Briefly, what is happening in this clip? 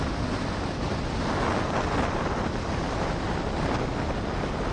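Steady wind rushing over the microphone of a moving vehicle, with road noise underneath.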